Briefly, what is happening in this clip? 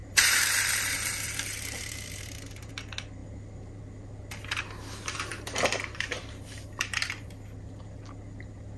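Small clicks and taps from diecast metal model cars being handled.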